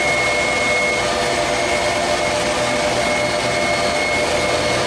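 Stel Iron MIG 303SP welding machine and its water cooler idling, a steady whir with a faint high whine and no arc.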